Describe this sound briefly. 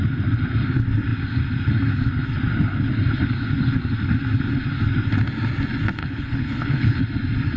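Steady rumble and hiss of a dog sled's runners sliding over snow, heard through a camera mounted on the moving sled.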